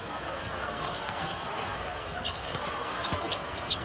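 Steady crowd murmur in a basketball arena, with a ball being dribbled on the hardwood court and a few short, sharp squeaks and knocks, mostly in the second half.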